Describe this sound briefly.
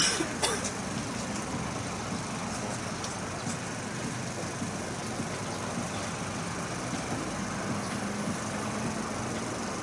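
Steady murmur of a stadium crowd in the stands.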